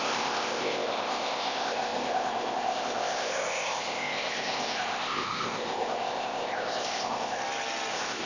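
Engines of 1600cc off-road race buggies running hard on a dirt track, several overlapping engine notes rising and falling in pitch as the buggies accelerate and ease off.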